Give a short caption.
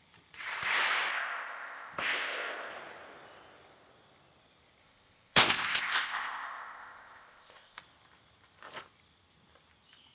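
Smith & Wesson M&P 15-22 .22 rimfire rifle firing, its bolt cycling, in irregular sharp reports.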